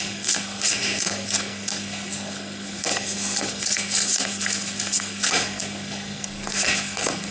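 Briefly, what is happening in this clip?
A deck of tarot cards being shuffled by hand: many short, irregular card rustles and taps, over a faint steady low hum.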